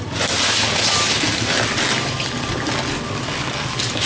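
Paper napkin rustling as it is handled and rubbed, an irregular crinkly hiss that is strongest in the first couple of seconds.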